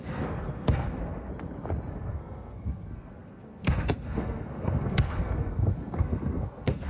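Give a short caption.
Aerial firework shells bursting overhead.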